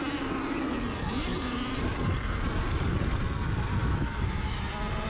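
Surron Ultra Bee electric dirt bike riding over a dirt track: a motor whine that rises and falls in pitch with the throttle, under a steady rush of wind and road noise.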